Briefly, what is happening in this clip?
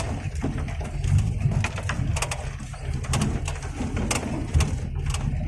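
Suzuki Jimny 4x4 engine running with a low, steady rumble, with frequent sharp clicks and knocks.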